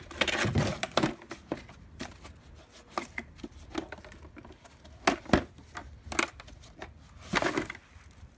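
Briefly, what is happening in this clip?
Tools and a hard plastic tool case being handled and rummaged through.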